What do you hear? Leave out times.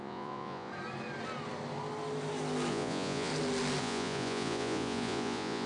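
A pack of IMCA dirt-track stock cars racing past, several V8 engines at once with their pitch rising and falling.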